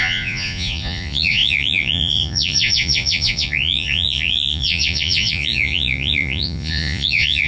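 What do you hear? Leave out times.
White-rumped shama singing.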